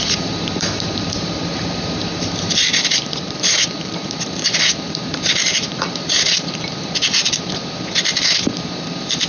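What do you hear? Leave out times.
Vegetable peeler blade drawn along a peeled cucumber, cutting long thin strips of flesh.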